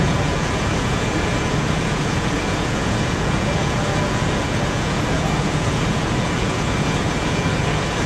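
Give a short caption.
Fire engine's diesel engine running its water pump: a loud, steady drone with a few constant whining tones, unchanged throughout.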